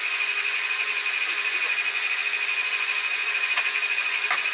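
Cockpit voice recorder background in a Yak-42D with engines running on the ground: a steady hiss with a low hum and a high whine, and two clicks near the end, the second louder.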